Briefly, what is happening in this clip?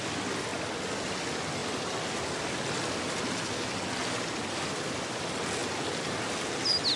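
Steady, loud rushing noise like surf.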